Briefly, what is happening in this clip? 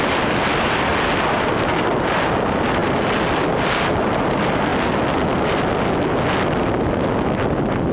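Loud, steady wind rush buffeting the microphone of a bike-mounted action camera during a fast mountain-bike descent on asphalt.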